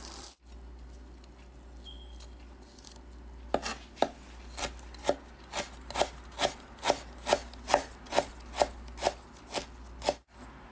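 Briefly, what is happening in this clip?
Chef's knife chopping onion on a wooden cutting board.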